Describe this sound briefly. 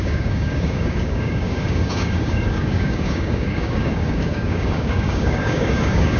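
Freight train cars rolling past: a steady rumble of steel wheels on rail with scattered clicks at the rail joints and a thin steady high whine over it.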